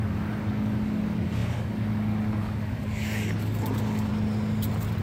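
A steady low mechanical hum, even in level, with a brief hiss about halfway through.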